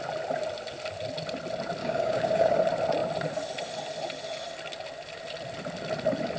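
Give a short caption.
Underwater sound heard through a camera's waterproof housing.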